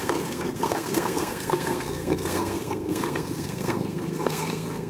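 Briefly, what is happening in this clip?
A cow being milked by hand: jets of milk squirting into a pail in a quick, steady rhythm of hissing squirts.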